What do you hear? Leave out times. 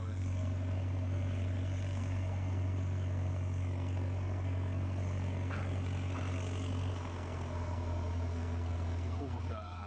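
The engine of a small wooden river boat running steadily with a low drone.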